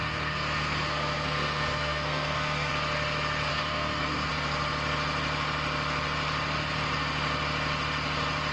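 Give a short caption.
Cummins ISB 5.9-litre six-cylinder turbo diesel engine idling steadily at an even speed.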